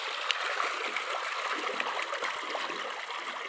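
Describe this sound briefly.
Water pouring and splashing through a mesh net onto a stone in a muddy ditch outlet, a steady rush of running water.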